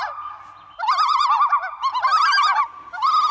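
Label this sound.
warbling call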